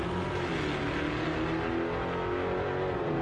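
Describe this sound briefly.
A drag car's engine accelerating hard down the strip, its pitch climbing and dropping at each gear change.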